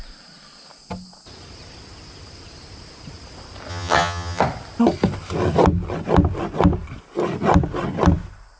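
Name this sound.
hammer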